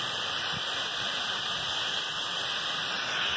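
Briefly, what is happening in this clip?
Air rushing steadily out from under a water well's cap as a loud hiss. It is a naturally aspirating well expelling air as barometric pressure rises.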